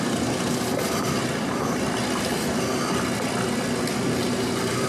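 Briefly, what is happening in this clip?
A motor vehicle's engine running steadily at low speed.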